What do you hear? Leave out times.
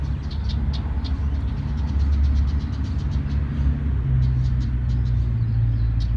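Rapid, dry, rattling chatter of high clicks, coming in runs: typical of a house wren calling. Under it runs a steady low rumble.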